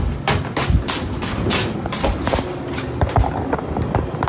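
Footsteps and handling rustle from a hand-held phone as its holder walks: a run of soft, uneven knocks and brushes.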